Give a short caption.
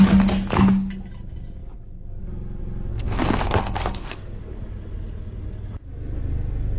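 Objects crushed under a car tire.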